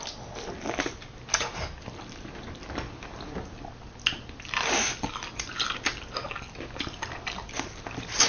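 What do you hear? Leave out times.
Eating sounds from a shrimp boil: shrimp pulled apart by hand and corn on the cob bitten and chewed, heard as scattered wet clicks and short crunches with quiet gaps between.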